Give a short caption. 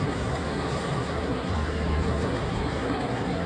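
Floodwater rushing steadily through a street.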